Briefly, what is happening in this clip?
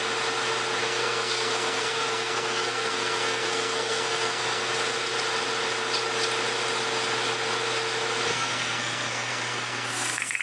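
Metal lathe running steadily while turning a brass bushing blank: motor and gear-train whine with a low hum, and the tool cutting brass.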